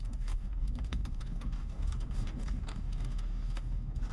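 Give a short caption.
Jeep driving slowly over a rough dirt trail, heard from inside the cab.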